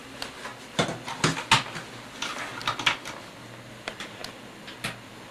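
A dozen or so light, irregular clicks and knocks spread over a few seconds in a small, quiet room.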